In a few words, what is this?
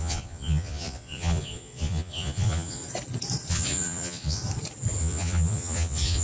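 footsteps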